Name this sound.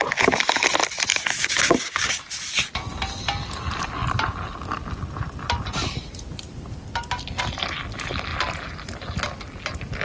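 cookware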